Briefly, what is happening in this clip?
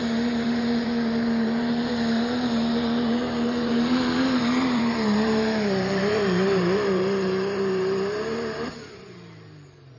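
Diesel 4WD pickup truck engine running hard at high revs under load in a pull.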